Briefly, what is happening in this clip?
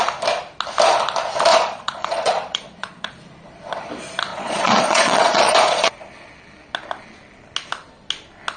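Toy RC stunt car's electric drive motors and plastic gears whirring with a fast, even rattle, starting and stopping in bursts as it is driven and spun.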